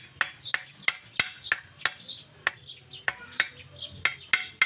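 Steel hammer striking the end of a 32 mm galvanised iron pipe used as a punch, about three blows a second, each with a short metallic ring, driving it through an ejector pump's leather cup to cut a hole.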